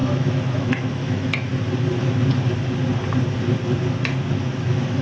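Wooden spatula stirring green beans and chili sauce in a nonstick wok, with a few sharp clicks as it knocks the pan, about three times. Under it runs a steady low hum.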